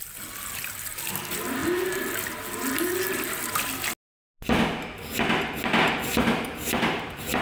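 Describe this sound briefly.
Tap water running onto leafy greens in a plastic colander in a sink, with hands rubbing the wet leaves.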